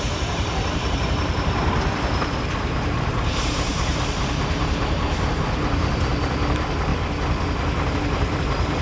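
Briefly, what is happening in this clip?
Six-wheel-drive trial truck's diesel engine running under heavy load as it crawls through a muddy pit, with several short hisses of air.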